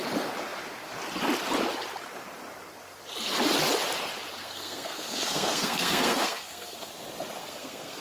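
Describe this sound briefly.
Small waves washing onto a sandy beach.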